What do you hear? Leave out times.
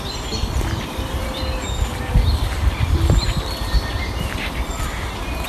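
Woodland birdsong: several small birds chirping.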